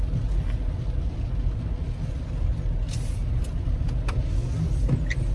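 Steady low rumble of a car's engine and road noise heard from inside the cabin, with a few faint clicks or knocks.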